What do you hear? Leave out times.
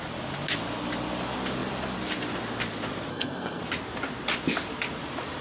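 A stationary Volvo bus's air system making its random noises over a low steady hum.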